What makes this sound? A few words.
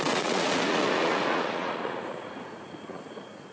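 fireworks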